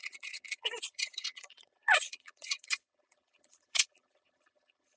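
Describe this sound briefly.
Handling noise of decal sheets and a hard plastic RC car body while stickers are applied: paper and plastic rustling, light clicks and taps, and a few short squeaks that fall in pitch.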